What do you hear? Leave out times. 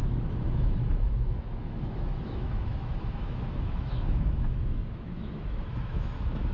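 In-cabin sound of a 2008 Subaru Forester driving at low speed.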